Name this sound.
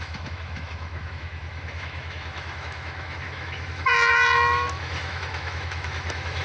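train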